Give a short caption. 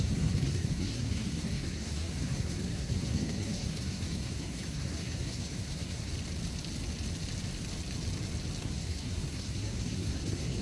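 Heavy rain pouring down in a steady hiss over low rolling thunder.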